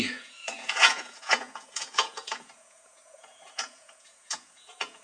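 Small metallic clicks and taps as the brass bayonet base of an amber parking-light bulb is worked against its socket in a chrome headlight bucket: a quick run of clicks in the first two and a half seconds, then a few sparser ones. The socket does not hold the bulb well.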